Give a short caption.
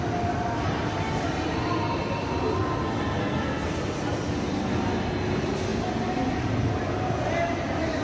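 Escalator running with a steady mechanical rumble, mixed with the indistinct chatter of people around it.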